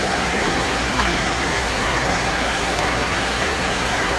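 Steady low vehicle rumble with a continuous haze of noise and no distinct events.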